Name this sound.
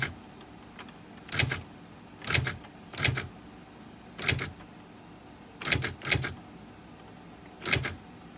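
typewriter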